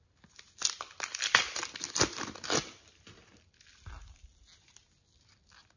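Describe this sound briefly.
Hands handling a plastic toy case.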